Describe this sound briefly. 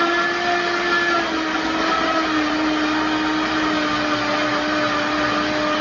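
Countertop blender puréeing cooked cauliflower into a thick mash.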